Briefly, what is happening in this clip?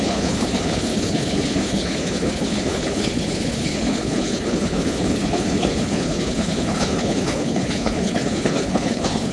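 Cars of a mixed freight train rolling past: a steady rumble of steel wheels on the rails, with repeated clatter over the rail joints.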